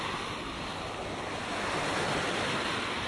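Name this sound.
ocean waves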